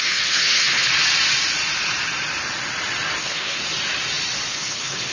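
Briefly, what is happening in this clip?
Fiber laser cutting 3 mm aluminium sheet.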